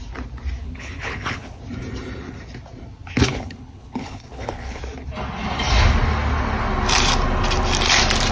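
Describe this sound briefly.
A watch presentation box being handled and opened.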